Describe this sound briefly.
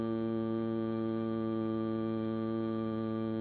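A man humming on one steady low pitch through a long exhalation: the bee-like buzz of bhramari pranayama. A fainter, higher wavering tone sits above it.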